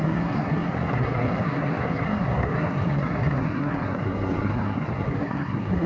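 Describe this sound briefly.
Scania P380 heavy-haul truck's diesel engine running loud as the tractor and its lowboy trailer drive past, its pitch rising and falling several times with throttle and gear changes.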